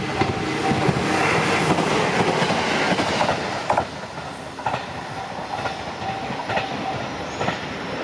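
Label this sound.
train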